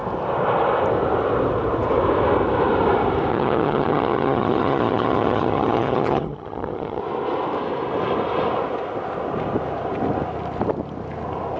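Boeing 737-800 jet airliner on final approach with its landing gear down, the loud rumble and whine of its CFM56 turbofan engines passing close overhead. The sound cuts off abruptly about six seconds in, and a quieter, more distant jet sound follows as the airliner descends toward the runway.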